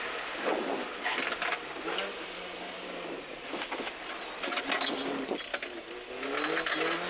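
Rally car's engine running under load, heard from inside the cabin; its pitch sinks about five and a half seconds in and climbs again near the end. A few sharp knocks and rattles come about four and a half seconds in.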